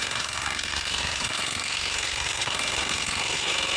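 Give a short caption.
Electric jackhammer with a pile-driving dolly hammering a steel pile into the ground.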